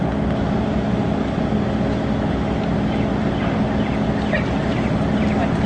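A steady machine hum, like a motor running, holding one even pitch, cutting off suddenly at the very end, with a few faint high chirps over it.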